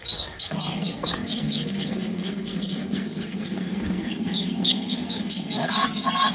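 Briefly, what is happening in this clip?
Ducklings peeping.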